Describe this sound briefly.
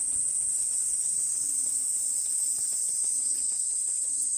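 Steady, high-pitched chorus of insects in summer woodland, with faint footsteps on the path.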